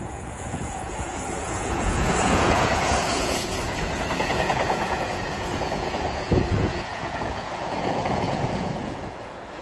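Short steel freight train passing through at speed: the locomotive goes by loudest about two to three seconds in, then the steel-carrying wagons rattle and clatter over the rails, with one sharp clank about six seconds in.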